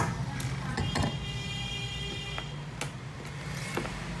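Hand-lever desktop hole punch press punching through a calendar's pages with a sharp clunk just after the start, then two quicker metallic clicks and a metallic ring lasting over a second. A few lighter knocks follow, over a low steady hum.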